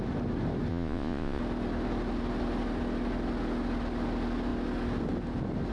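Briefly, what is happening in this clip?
Speedboat motor running steadily under way, with wind rushing over the microphone.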